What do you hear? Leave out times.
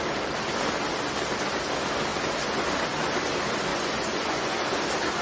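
Heavy thunderstorm.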